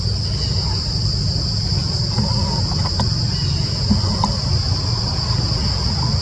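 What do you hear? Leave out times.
Steady, high-pitched insect chorus droning without a break, over a low background rumble.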